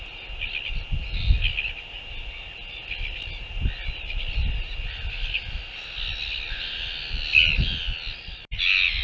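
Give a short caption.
A colony of seabirds calling without pause, with harsh, caw-like calls overlapping one another. Gusts of wind rumble low on the microphone, and a faint steady high whine runs underneath.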